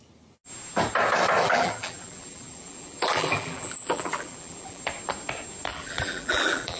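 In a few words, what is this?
footsteps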